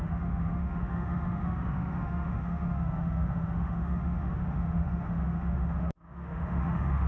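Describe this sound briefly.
Large engine of a custom orange cab-over pickup truck idling and creeping past at low speed: a steady low rumble.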